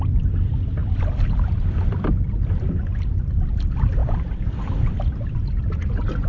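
Wind buffeting the microphone over small waves lapping and splashing against a kayak hull, with scattered light ticks and splashes.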